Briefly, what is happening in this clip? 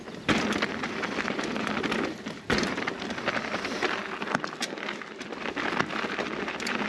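Mountain bike ridden downhill on a dirt and rocky trail: a steady rush of knobbly tyres rolling over the dirt, with frequent sharp knocks and rattles as the bike hits rocks and bumps.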